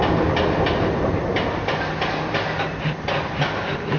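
Model train rolling along the track, its wheels clicking over the rail joints about three times a second over a low running hum.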